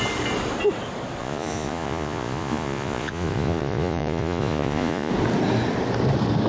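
Small waves washing against the boulders of a rocky breakwater, with wind on the microphone and a steady low hum underneath; a single knock about half a second in.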